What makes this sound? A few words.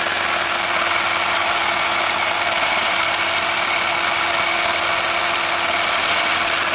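chainsaw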